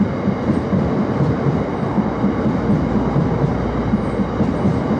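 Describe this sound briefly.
Long freight train of hopper wagons rolling past below, a steady rumble with quick, regular clicks of the wheels over the rail joints.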